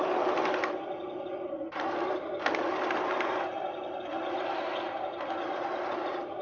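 Electric gear motors of a remote-control tank's Heng Long drive system whirring, with its tracks rattling over the ground as it drives and turns. The whir eases off a couple of times and picks back up.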